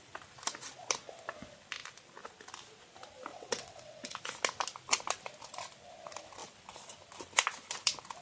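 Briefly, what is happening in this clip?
A sheet of origami paper being folded and creased by hand, crinkling and crackling in uneven clusters of sharp crackles.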